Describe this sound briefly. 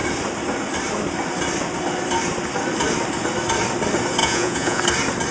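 Small vertical bottle-frame stationary steam engine (3-inch bore, 4-inch stroke) running.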